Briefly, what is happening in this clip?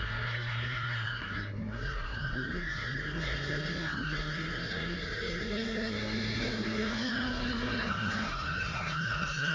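Nissan 200SX S15's turbocharged SR20DET four-cylinder revving up and down through a drift, with the tyres squealing almost the whole time.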